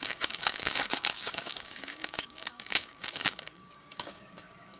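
Foil wrapper of a basketball trading-card pack being torn open and crinkled by hand: dense crackling for about three and a half seconds, then dying away.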